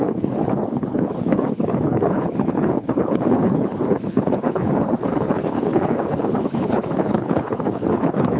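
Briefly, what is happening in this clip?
Wind buffeting the microphone over the rush of water along the hulls of a WindRider 16 trimaran sailing through chop. The noise is steady and flickers with the gusts.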